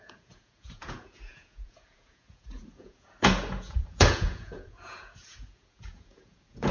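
Nerf foam basketball hitting an over-the-door mini hoop's backboard and the door it hangs on. Two sharp knocks come a little under a second apart about three and a half seconds in, and another comes near the end.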